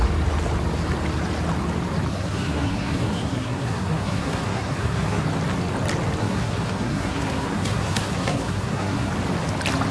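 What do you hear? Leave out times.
Water rushing and lapping as a steady wash.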